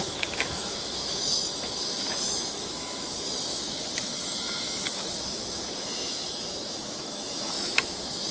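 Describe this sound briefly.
Steady high-pitched chorus of insects in summer vegetation, with a few faint clicks.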